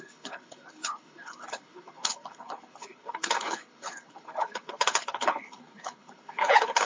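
A stack of thick hockey trading cards being shuffled by hand, card edges and wrapping rustling in a run of irregular small clicks, with louder rustles about 3.5, 4.8 and 6.5 seconds in.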